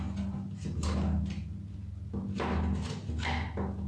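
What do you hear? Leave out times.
Plastic parts of a Nilfisk G3 pressure-washer spray gun being worked together by hand against a spring.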